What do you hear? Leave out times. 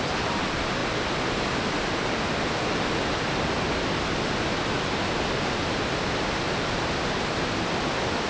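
Steady wash of breaking ocean surf from large waves, a continuous even noise with no single crash standing out.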